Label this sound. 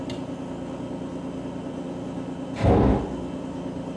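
thump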